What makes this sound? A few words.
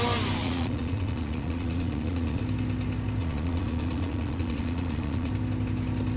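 engine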